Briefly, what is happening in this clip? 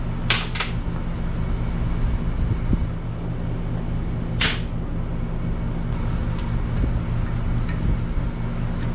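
Scattered metallic clicks and clinks of a brake-line flaring tool and wrench being worked on a copper-nickel line held in a bench vise.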